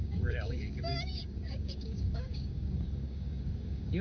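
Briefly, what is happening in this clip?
Steady low rumble of a car driving, heard from inside the cabin, with brief snatches of voices over it.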